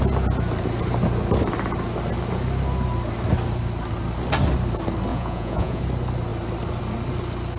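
LDV T60 ute's diesel engine running low and steady as it crawls over a rocky dirt track, heard from inside the cab, with a steady high insect drone over it. A couple of sharp knocks as the ute rolls over the rocks.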